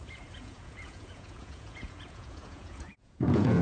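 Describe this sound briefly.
Wild turkeys feeding, giving soft, scattered short clucks over a faint outdoor background hiss.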